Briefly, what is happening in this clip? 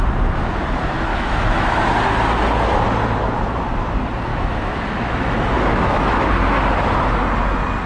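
Road traffic.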